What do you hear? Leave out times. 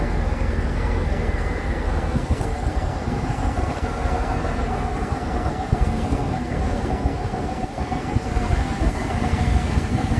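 Steady low mechanical rumble of a vehicle.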